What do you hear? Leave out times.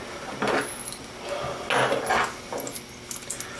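Perforated steel square tubing and small bolts and washers clinking and knocking as they are handled and fitted together.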